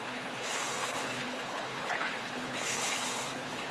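Breathing close to the microphone: hissy breaths about half a second long, roughly every two seconds, over a faint steady hum.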